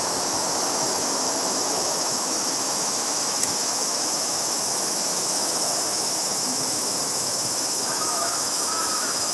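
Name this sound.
cicada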